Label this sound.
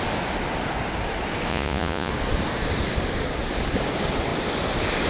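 ocean waves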